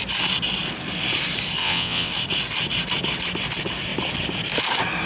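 Sheet of paper being peeled off a paint-coated gel printing plate and handled: a run of soft crackles and rustles as it comes away from the tacky paint, with a louder paper swish about four and a half seconds in.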